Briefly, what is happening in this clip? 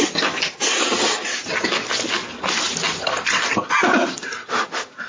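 A person slurping and chewing ramen noodles.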